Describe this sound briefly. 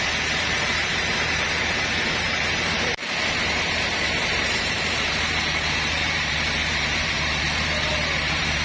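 A large band sawmill running steadily as its blade saws through a big trembesi (rain tree) log: a continuous machine hum under a hissing saw noise.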